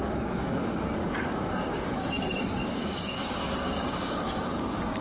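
Oslo SL79 articulated tram running past and pulling away over street rails with a steady rumble. A faint high-pitched wheel sound on the curve comes about two to three seconds in, and a few light clicks come near the end.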